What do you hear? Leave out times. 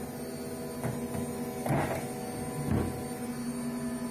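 Electrolux front-loading washing machine running with a steady hum.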